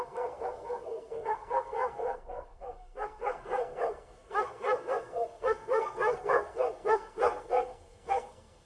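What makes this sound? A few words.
dog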